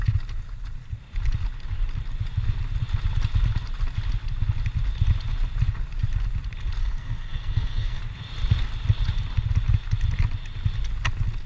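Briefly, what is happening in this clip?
Cross-country mountain bike riding fast down a dirt singletrack, heard from a camera mounted on the rider. Wind buffets the microphone heavily, the tyres rumble over the dirt, and the bike gives scattered clicks and knocks over bumps.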